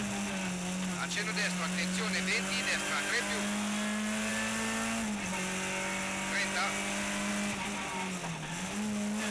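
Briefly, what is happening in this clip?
Rally car engine heard from inside the cockpit.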